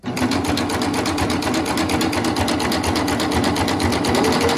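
Baby Lock Triumph serger starting up and running steadily with a fast, even stitching rhythm, stitching a knit strip through its bias binder attachment to test the binding fold. A higher hum joins near the end.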